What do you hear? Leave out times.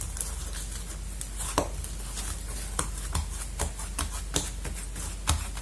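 Slime mixed with ash being stretched, folded and kneaded by hand, giving faint, irregular little clicks and pops as it sticks and pulls apart.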